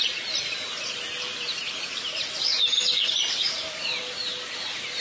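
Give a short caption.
Small songbirds singing.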